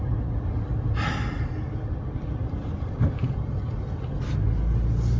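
Low, steady rumble of a car's engine and tyres heard from inside the cabin, swelling near the end. A short sharp breath is heard about a second in.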